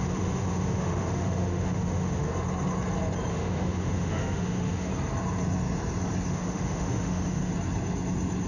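Kubota DC-68G combine harvester's diesel engine running steadily as it cuts paddy, an even low hum that holds one pitch.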